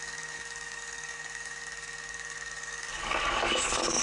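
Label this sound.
footsteps and motor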